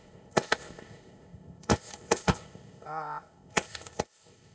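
Byrna SDXL CO2-powered launcher firing eco-friendly rounds: a string of about eight sharp pops, some in quick pairs. One of them bursts the red balloon. A brief vocal sound comes about three seconds in.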